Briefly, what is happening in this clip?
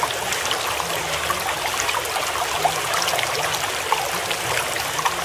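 Running water of a stream, trickling and splashing steadily, with many small splashes scattered throughout.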